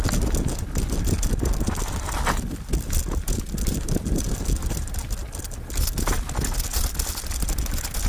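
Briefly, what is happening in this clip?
Wind buffeting a camera microphone: a loud, even rushing rumble with no clear pitch.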